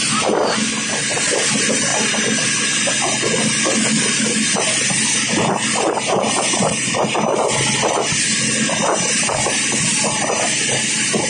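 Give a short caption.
Rigid inflatable speedboat under way at sea: a steady rush of wind and engine noise, with irregular splashes and slaps of water against the hull.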